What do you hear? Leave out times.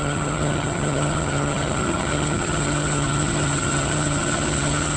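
Freight train led by an 82 class diesel locomotive approaching, its engine drone growing steadily louder.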